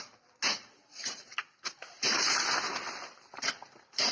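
Phone handling noise: irregular scuffs and rustles of the phone rubbing against clothing as it is moved about, the loudest a longer rub in the middle.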